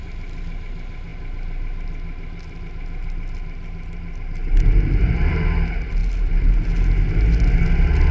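A Subaru's engine idling low and steady while stopped, then pulling away about four seconds in, the engine and road noise growing louder as the car gets moving on the snow-packed road.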